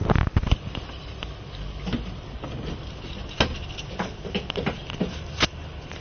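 A hamster rummaging and eating in a plastic food bowl of dry pellets and seeds: scattered light clicks and rustles of food shifting against the plastic, with a couple of sharper clicks, over a steady low hum. There are a few louder knocks in the first second.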